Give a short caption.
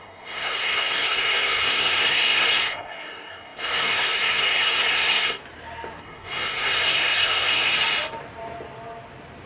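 Air blown by mouth into a plastic beach ball's valve to inflate it.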